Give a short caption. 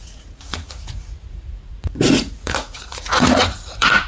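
Hands tearing and crumpling soft clay and a small plastic bag at close range, a dense run of crackly tearing and crinkling sounds.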